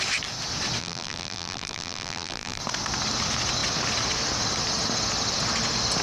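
Footsteps on asphalt with an old tennis ball being kicked along, a sharp tap about a third of a second in and lighter scuffs and taps after. Behind them, a steady high-pitched insect chorus.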